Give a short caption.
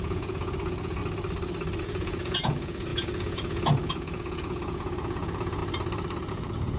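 John Deere tractor engine running steadily under load, driving a Punni B2B paddy thresher as it threshes.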